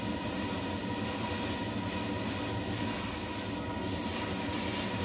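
Spray paint hissing steadily onto a small model part, with a brief break about three and a half seconds in and stopping near the end, over the steady hum of a spray booth's extraction fan.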